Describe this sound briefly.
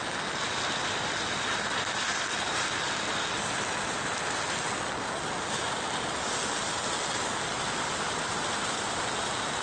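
Meat frying in hot oil in a frying pan.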